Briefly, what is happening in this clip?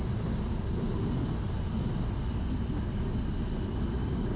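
Small high-wing airplane's engine and propeller droning steadily, heard from inside the cabin with rushing wind.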